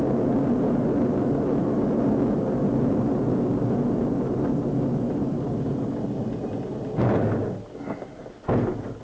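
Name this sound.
glider landing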